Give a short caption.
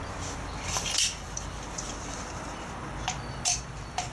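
Steel scraped down a small ferrocerium rod on the back of a sealable match case, throwing sparks: about six short, sharp scrapes at irregular intervals.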